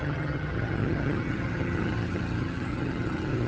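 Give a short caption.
Bugatti Chiron's quad-turbocharged W16 engine running hard under acceleration.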